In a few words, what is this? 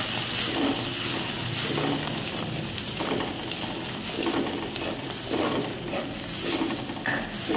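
frying food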